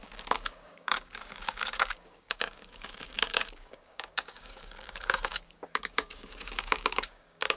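Small Phillips screwdriver loosening the bottom-cover screws of a Lenovo ThinkPad P1 Gen 4 laptop: irregular small clicks and ticks of the bit and tool against the screws and cover, in short clusters with brief pauses between screws.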